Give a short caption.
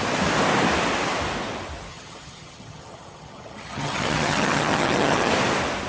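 Sea waves surging in and washing over shoreline rocks, the rush of surf swelling and ebbing in about six surges.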